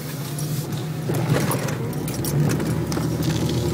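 Car engine and road noise heard from inside the cabin while driving slowly, a low steady hum that grows a little louder in the second half, with a few faint clicks.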